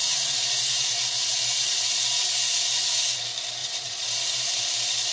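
Rotary carving handpiece running with a diamond bit grinding wet fire agate under light pressure in tiny circles, to smooth the stone to an even surface. It gives a steady motor hum and whine with a grinding hiss, and turns briefly quieter and hissier about three and a half seconds in.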